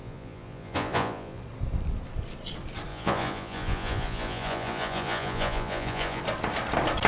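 Wire whisk beating a thin cornflour-and-flour batter in a glass bowl, its wires clicking rapidly against the glass, faster and louder from about two and a half seconds in.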